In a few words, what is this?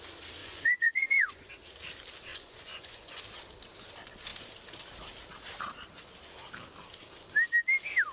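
whistle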